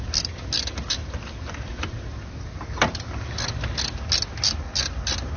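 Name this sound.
ratchet wrench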